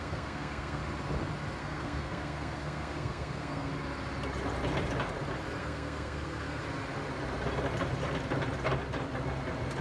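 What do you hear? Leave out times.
Caterpillar 963 track loader driving on its steel tracks: the diesel engine runs steadily, its note shifting a couple of times, over a continual clanking and clicking of the track links.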